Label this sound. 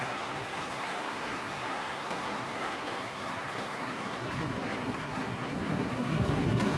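rain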